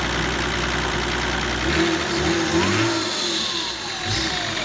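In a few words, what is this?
diesel engine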